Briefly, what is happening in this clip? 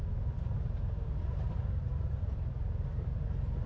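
UTV (side-by-side) engine running steadily under way on a rough dirt track, a continuous low drone.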